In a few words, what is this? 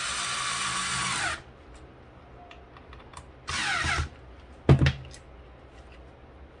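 power tool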